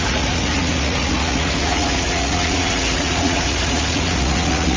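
Kubota MU4501 tractor's diesel engine running steadily under load, driving a PTO rotavator through wet, muddy soil, with a thin steady whine over the engine note.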